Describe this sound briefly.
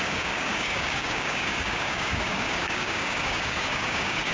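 Hail and rain falling on wet pavement.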